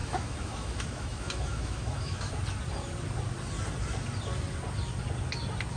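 A person eating at the table: a few sharp light clicks, such as chopsticks or a spoon on a dish, over a steady low hum, with faint bird chirps in the background.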